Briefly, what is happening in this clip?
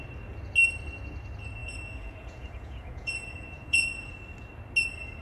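Several bell miners giving their clear, high, bell-like 'tink' calls.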